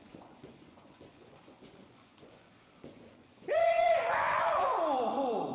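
A horse whinny, about two-thirds of the way in: a high, trembling call that falls steadily in pitch over about two seconds. Before it there are faint, scattered light knocks.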